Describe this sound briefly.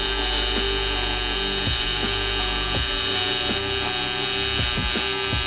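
AC TIG welding arc on aluminum buzzing steadily.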